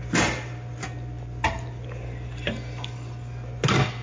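Knocks and clicks of a cabinet popcorn machine being handled: one sharp knock about a third of a second in, a few light clicks, then another sharp knock near the end, over a steady low hum.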